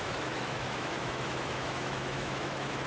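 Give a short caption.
Mountain river rushing steadily through the gorge, with a few brief faint knocks.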